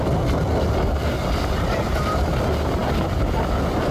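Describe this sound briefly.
Fishing boat's engine running steadily, a loud continuous rumble.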